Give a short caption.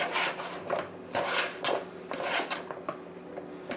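Metal tongs tossing asparagus spears in a plastic mixing bowl to coat them in sauce: irregular clacks and rustling scrapes of the tongs against the bowl and the spears.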